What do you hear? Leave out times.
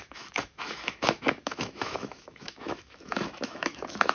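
Scissors snipping and cutting through a thin clear plastic bag, the plastic crinkling with many short crackles.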